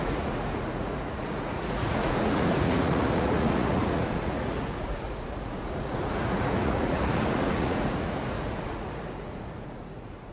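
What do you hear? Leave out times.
Sea waves breaking on a sandy beach.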